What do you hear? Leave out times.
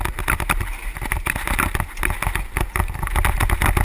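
Mountain bike rattling and clattering as it rides fast down a dry dirt trail, with many irregular sharp knocks as it goes over bumps. A steady low rumble of wind on the microphone runs underneath.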